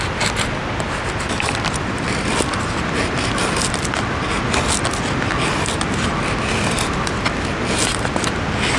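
Knife blade shaving thin curls off a split wooden stick to make a feather stick: a run of short, irregular scraping strokes over a steady background hiss. The strokes stop about eight and a half seconds in.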